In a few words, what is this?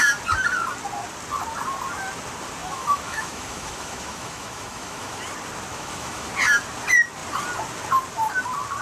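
magpie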